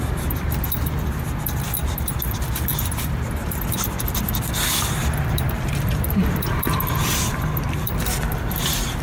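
A boxer dog licking and mouthing cotton candy on a stick: a run of small, quick wet clicks, with the metal tags on her collar jingling, over a steady low hum.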